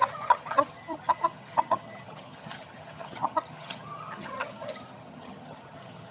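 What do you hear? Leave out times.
A flock of hens clucking and murmuring as they peck at ears of corn on the cob.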